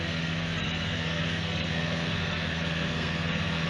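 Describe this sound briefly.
John Deere tractor engine running steadily under load while pulling a moldboard plow through the field.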